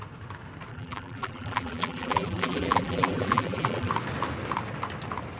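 Horse hoofbeats in an even rhythm of about three a second, getting louder toward the middle and then fading as the horse passes close.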